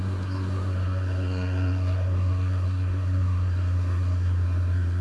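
Tracked feller buncher's diesel engine running steadily, a deep even hum, while the machine swings a cut tree in its felling head.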